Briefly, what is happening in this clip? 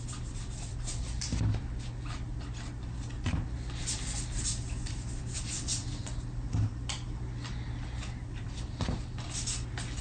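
Baseball cards being flipped through by hand, one at a time: a faint papery sliding of card against card.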